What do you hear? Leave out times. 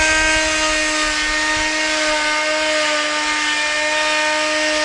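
Handheld electric router running at speed as it cuts a decorative groove along a wooden board: a steady high whine over a cutting hiss.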